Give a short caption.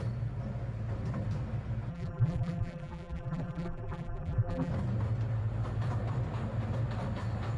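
Miniature railway train running, heard from an open passenger carriage behind its 0-6-0 locomotive: a steady low rumble with scattered clicks of the wheels on the track.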